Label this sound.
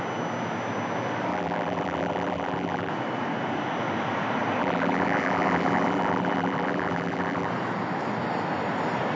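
traffic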